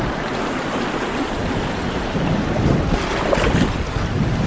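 Wind on the microphone over small waves washing against jetty rocks.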